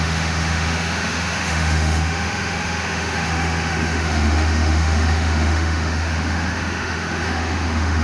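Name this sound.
track loader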